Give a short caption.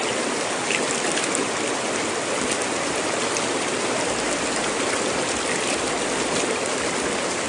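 Fast-flowing river rushing over rocks: a steady, even stream of water noise, with small splashes scattered through it.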